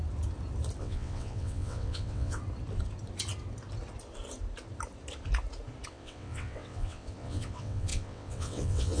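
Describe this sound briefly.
Several people eating bamboo-shoot curry: chewing.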